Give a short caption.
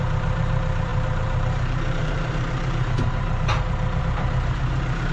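Tractor engine idling steadily, heard from inside the cab.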